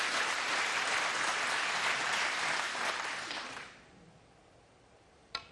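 Audience applauding a snooker century break, fading out about four seconds in. Near the end come two sharp clicks under half a second apart: the cue striking the cue ball, then the cue ball hitting the black.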